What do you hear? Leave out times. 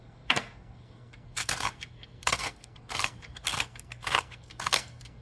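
Salt and pepper being dispensed over raw vegetables in a crockpot.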